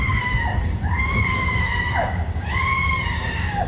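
A person screaming in long, high held cries, one about every second and a half, each dropping in pitch at its end.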